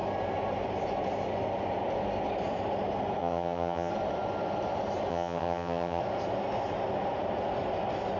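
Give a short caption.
Steady loud roar of the airflow in an indoor skydiving wind tunnel's flight chamber, with a constant low hum beneath the rushing air.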